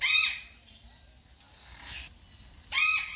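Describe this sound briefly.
Indian peafowl calling.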